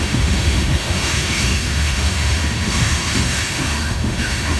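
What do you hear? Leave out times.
Wheels of loaded coal hopper cars squealing against the rail on a curve: thin high-pitched squeal tones over the steady low rumble of wheels rolling on track.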